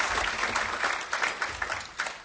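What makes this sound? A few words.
applause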